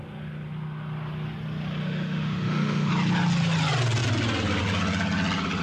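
Supermarine Spitfire's propeller engine flying past: the drone builds to its loudest about two and a half to three and a half seconds in, then drops sharply in pitch as the plane passes and carries on at the lower pitch.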